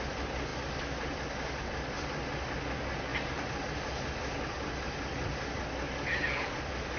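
Diesel engine of a passenger train standing at the platform, idling with a steady low rumble. A few short high chirps come in near the end.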